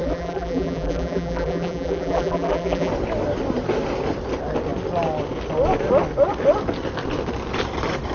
Sahurs, France - Locust
A powerful locust sing in the grass of a pasture.